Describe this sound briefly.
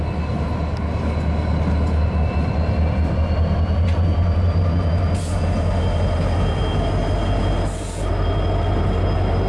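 Union Pacific diesel freight locomotives approach and pass close by hauling tank cars, their deep engine rumble growing steadily louder.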